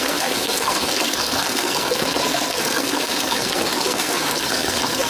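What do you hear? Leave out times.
Shallow stream running over stones: a steady babble of trickling water.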